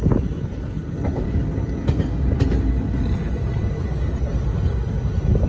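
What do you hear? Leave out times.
Passenger train running along the track, heard from aboard the coach: a steady low rumble with a few sharper knocks scattered through it.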